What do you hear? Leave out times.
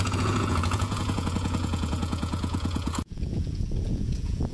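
Single-cylinder diesel engine of a two-wheel walking tractor running steadily with a fast, even firing beat while it pulls a loaded trailer.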